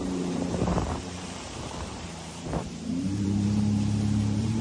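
Jet ski engine running under way, with wind on the microphone and rushing water. About three seconds in its pitch rises and it gets louder as the throttle opens, then holds steady.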